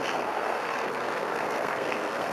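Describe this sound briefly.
Steady rush of wind and road noise from a motorcycle ride at speed, heard through a helmet-mounted camera, with the motorcycle running underneath.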